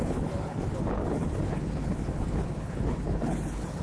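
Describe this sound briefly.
Boat engine running with a steady low hum, with wind rumbling on the microphone.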